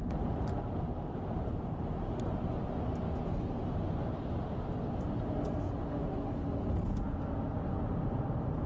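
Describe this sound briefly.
Steady road noise of a car driving on a concrete highway ramp, tyres humming on the pavement, heard from inside the cabin.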